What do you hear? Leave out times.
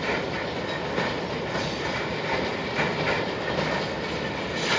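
Passenger train cars rolling over a steel railroad bridge: a steady, loud rumble of wheels on rail.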